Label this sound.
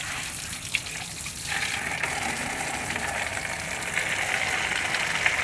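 garden hose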